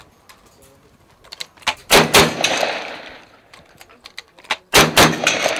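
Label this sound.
gunfire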